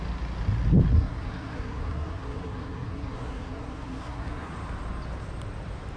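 Steady low vehicle rumble, with a single loud, dull thump about half a second in.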